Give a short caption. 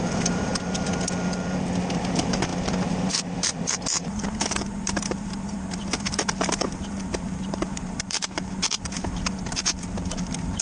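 Sheet metal panels being handled, with repeated clanks, taps and rattles.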